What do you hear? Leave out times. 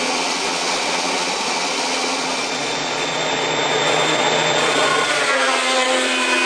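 Benchtop thickness planer running with its loud, steady noise.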